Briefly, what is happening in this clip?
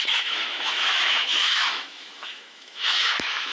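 Cat sniffing and rubbing her face in catnip on a carpet: a rustling hiss in three stretches.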